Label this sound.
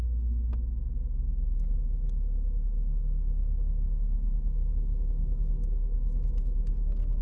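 drone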